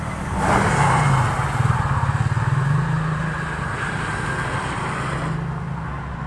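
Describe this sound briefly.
Cars on a highway heard from an overpass: a steady hum of distant traffic.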